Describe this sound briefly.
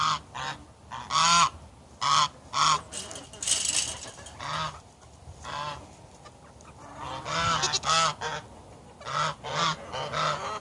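Small goats bleating, a long string of short calls repeated in quick runs.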